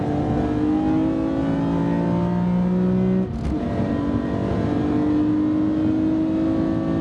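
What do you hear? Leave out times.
Car engine heard from inside the cabin during hard track driving, its pitch climbing under acceleration and falling back at gear changes and braking.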